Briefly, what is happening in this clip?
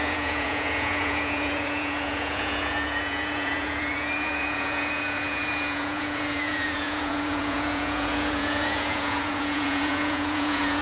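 Tractors running at work on a maize silage clamp: a steady, loud engine drone, with high whines that rise and fall in pitch as a tractor drives back and forth over the pile to compact the chopped maize.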